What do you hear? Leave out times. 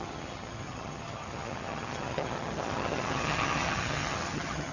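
City street traffic.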